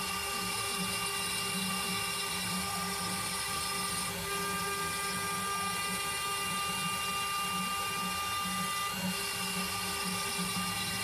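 Homemade CNC router's spindle running steadily with a high whine while its bit carves a 3D relief into wood. The tone pattern changes briefly about four and nine seconds in.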